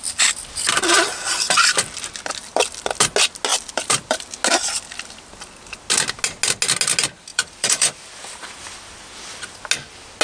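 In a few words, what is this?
cooking pot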